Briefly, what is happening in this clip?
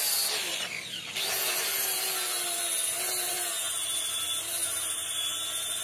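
Electric angle grinder running under load, its disc grinding down a weld bead on a metal bracket: a steady motor whine over the hiss of grinding.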